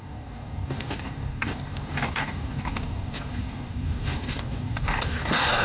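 Low steady rumble of room ambience fading in, with scattered soft clicks and knocks, and a louder rustling scrape about five and a half seconds in.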